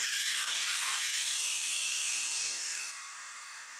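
A man's long, deep breath blown out through pursed lips, a faint steady hiss that fades away after about three seconds.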